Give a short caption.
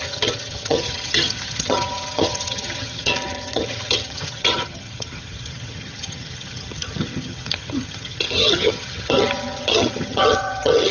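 Sliced shallots and garlic sizzling in hot oil in a large metal wok while a metal spatula stirs them, the spatula knocking against the wok again and again so that it rings briefly.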